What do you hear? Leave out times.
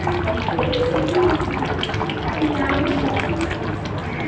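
Beef and potato curry with coconut milk bubbling in a steel pan on the stove, a steady wet bubbling with many small pops.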